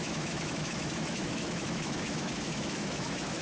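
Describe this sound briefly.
Crowd applauding in a basketball arena.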